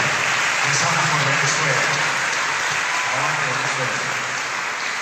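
Congregation applauding steadily in a large hall, fading near the end, with a man's voice speaking over it into a microphone.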